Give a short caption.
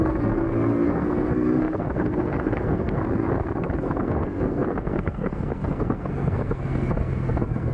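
Bajaj Pulsar NS200's single-cylinder engine, with a custom exhaust, revving up hard under acceleration, its pitch rising.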